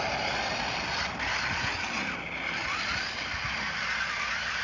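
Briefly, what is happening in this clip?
Toy remote-control monster truck driving over snow, its motor and gears whirring steadily with small rises and falls in pitch as it runs.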